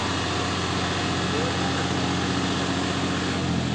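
John Deere tractor's diesel engine running steadily at low speed as the tractor drives slowly, its note shifting slightly near the end.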